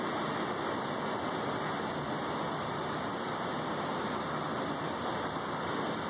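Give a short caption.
Steady heavy rain falling on a wet balcony table and railing: a dense, even hiss.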